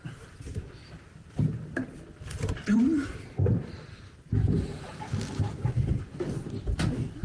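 Someone climbing a vertical wooden ladder through a hatch: about half a dozen irregular wooden knocks and thuds as hands and feet land on the rungs and boards, with a brief murmur of voice in the middle.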